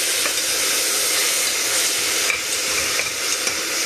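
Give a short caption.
Sliced onions sizzling steadily in hot oil in a pressure-cooker pan as a spatula stirs them.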